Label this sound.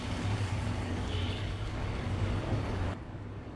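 frying pan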